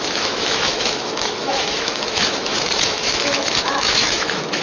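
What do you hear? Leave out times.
Many people leafing through Bibles at once: a steady rustle of thin paper pages with many small crackles.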